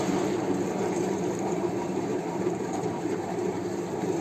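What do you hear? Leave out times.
Old meat mincer machine running steadily while grinding meat, a continuous mechanical hum that does not change or break.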